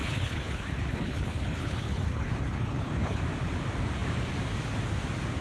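Heavy ocean surf breaking over offshore rocks and washing up a sand beach: a steady rush of water. Wind buffets the microphone with a low rumble.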